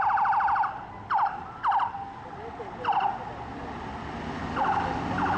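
Police vehicle siren: a rapid warbling yelp for about a second, then about five short separate whoops.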